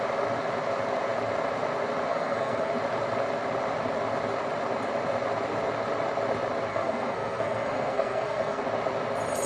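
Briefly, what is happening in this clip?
A steady mechanical whir and rumble that does not change.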